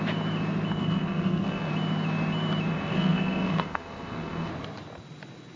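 Genie boom lift's engine running steadily while its alarm beeps, stepping between two pitches about every half second. The beeping stops about three and a half seconds in and the engine shuts off a second later, leaving a few small clicks.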